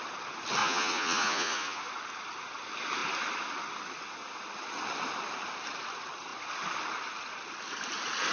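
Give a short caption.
Ocean waves washing against rocks.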